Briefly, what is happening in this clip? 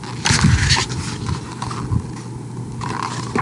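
Pages of a picture book being turned and the book handled.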